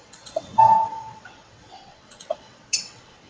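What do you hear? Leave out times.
Computer keyboard typing and mouse clicks.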